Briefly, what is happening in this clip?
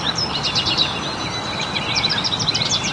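Songbirds chirping and trilling in a dense background chorus, with a few held whistled notes.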